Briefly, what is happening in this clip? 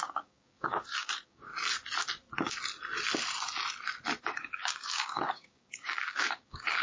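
Slime being squeezed and worked by hand, making irregular bouts of crackling and clicking with short pauses between.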